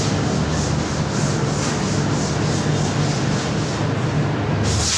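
Chalkboard being wiped with a cloth duster: rhythmic rubbing strokes, about two or three a second, with a louder swish near the end.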